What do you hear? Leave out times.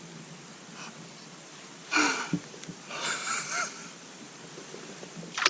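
A man gasping and laughing in short excited bursts.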